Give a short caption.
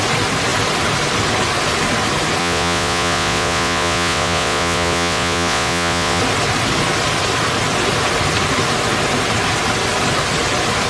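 Steady rush of a shallow stream running over rocks, an even, unbroken water noise.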